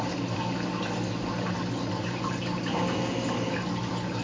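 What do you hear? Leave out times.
Reef aquarium water circulating, with a steady low hum under a trickling, bubbling water sound.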